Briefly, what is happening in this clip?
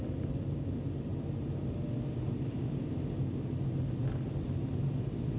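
Inside a KiHa 40 diesel railcar pulling away from a station.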